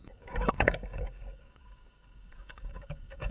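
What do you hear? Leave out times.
Splashing water from a hooked fish being drawn up to and out of the surface.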